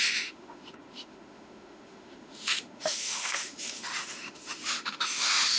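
Paper pages of a coloring book being turned by hand, rustling: briefly at the start, then again from about two and a half seconds in, building toward the end.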